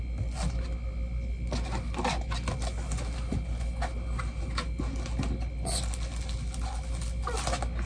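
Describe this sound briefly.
Cardboard bobblehead box being opened by hand: scattered rustling, scraping and tearing of the packaging.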